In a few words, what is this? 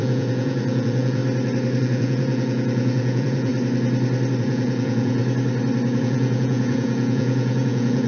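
model train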